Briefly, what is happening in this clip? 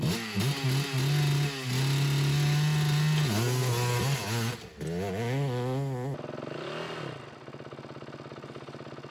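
Honda TRX250R quad's single-cylinder two-stroke engine revving up and down on the track, its pitch rising and falling in repeated sweeps.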